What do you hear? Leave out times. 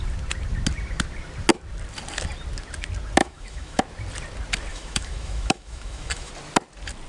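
A knife chopping a snake on a wooden chopping block.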